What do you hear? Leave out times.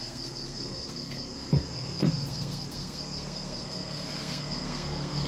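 Crickets chirping steadily in a fast, pulsing trill.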